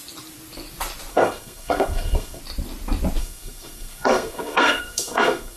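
Mukbang eating sounds: close-up chewing and wet mouth clicks while eating a seafood boil. They start about half a second in, with a few sharper clicks near the end and a dull knock and rustle as the food and a plastic sauce container are handled.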